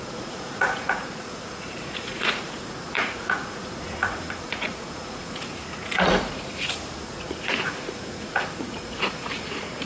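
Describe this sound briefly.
Close-up eating sounds of a nori-wrapped sushi burrito: chewing and biting.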